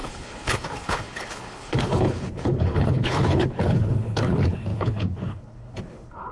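Video cassette recorder taking in and starting a tape: a run of clicks and clunks with motor whirring over tape hiss, then a rising whine about six seconds in that settles into a steady tone.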